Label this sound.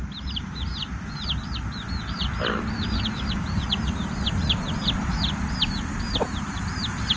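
chick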